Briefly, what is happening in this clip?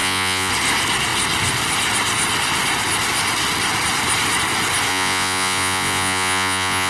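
Black Cat Mad Cat firework fountain hissing steadily as it sprays sparks, with a faint high whistle over the hiss.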